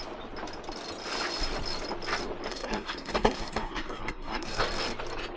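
Yacht's sheet winch being wound, its pawls ratcheting in runs of fast clicks as the sheet is trimmed in after a tack.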